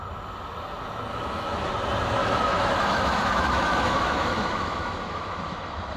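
A VR Class Sr1 electric locomotive running alone past at speed, growing louder to its peak about three and a half seconds in as it goes by, then fading away. A steady whine runs under the passing noise.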